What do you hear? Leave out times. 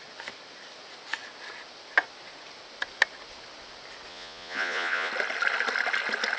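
Water trickling and gurgling between rocks in a small creek.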